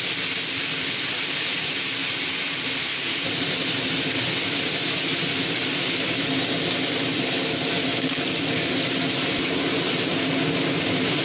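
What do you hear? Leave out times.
Shredded cabbage and bacon sizzling steadily as they are stir-fried in a nonstick frying pan and turned with wooden chopsticks.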